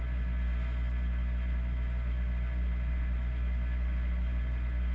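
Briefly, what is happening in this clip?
Dishwasher starting up and running, heard from inside the tub.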